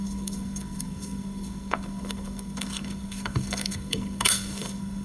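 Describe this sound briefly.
2 GB DDR2 laptop memory sticks being pushed into the memory slots of a Dell Inspiron 9400.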